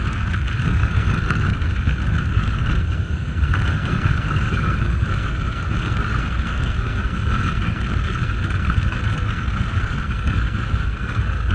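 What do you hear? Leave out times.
Motorcycle at highway cruising speed: steady wind rushing over the action camera's microphone, with the engine running underneath.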